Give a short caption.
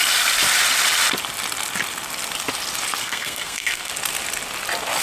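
Food sizzling in a black skillet over a wood campfire.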